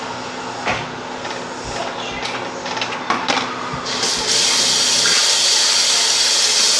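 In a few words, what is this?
water tap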